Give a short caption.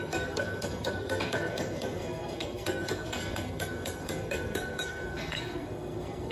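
Blacksmith's hammer striking red-hot steel in a swage block and on an anvil, forging a spear socket.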